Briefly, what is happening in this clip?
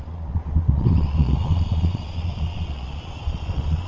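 FPV quadcopter's electric motors and propellers whining high overhead, the pitch shifting with throttle.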